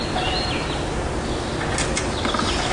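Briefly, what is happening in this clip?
A few sharp, sparse metal clicks from a wrench being worked on an engine mounting bolt, over a steady low hum.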